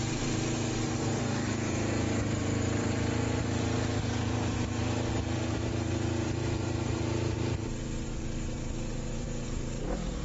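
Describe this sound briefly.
Cold motorcycle engines: the Suzuki GS500F's carbureted twin runs steadily on full choke.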